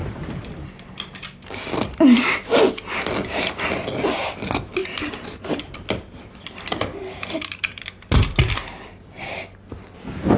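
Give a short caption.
Bedding and pyjamas rustling as someone shifts about on a bed and handles a large plush teddy bear: irregular shuffles and scrapes.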